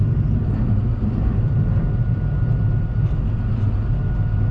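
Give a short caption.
John Deere 7530 tractor's six-cylinder diesel running, heard from inside the cab.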